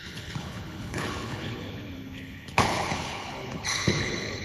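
Badminton rackets striking the shuttlecock during a doubles rally: a sharp loud crack about three seconds in and another about a second later, echoing in the hall.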